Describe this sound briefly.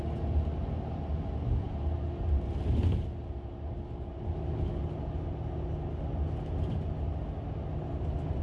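City bus in motion, heard from inside: a steady low engine and road rumble, with the engine note rising and falling.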